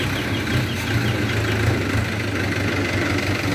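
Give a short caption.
An engine running steadily at a low, even pitch.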